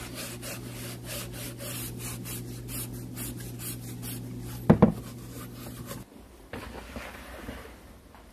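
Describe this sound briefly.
Green scouring pad scrubbing soapy metal jackhammer parts in a parts-washing tub, in rapid back-and-forth strokes over a steady low hum.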